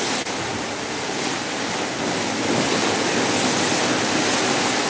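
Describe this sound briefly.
Seawater rushing and splashing along the hull of a moving boat, with wind on the microphone.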